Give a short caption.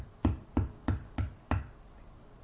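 Metal spoon knocking and scraping against a small glass bowl while stirring damp sand.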